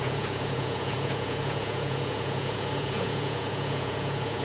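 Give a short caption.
Steady hum of machinery running throughout, with a regular low throb.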